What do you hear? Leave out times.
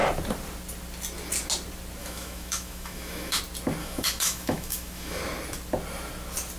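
Big pair of tin snips cutting small pieces of thin sheet metal.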